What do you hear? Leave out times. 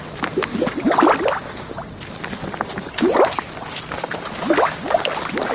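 Footsteps of several people walking on wet, muddy ground, coming irregularly with no steady beat.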